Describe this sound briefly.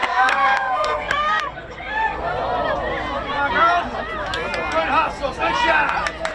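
Many voices shouting and calling over one another, fairly high-pitched: girls' lacrosse players on the field and the spectators at the sideline.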